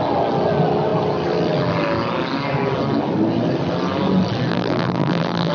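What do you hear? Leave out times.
Several demolition derby cars' engines running and revving at once, their pitches rising and falling over one another.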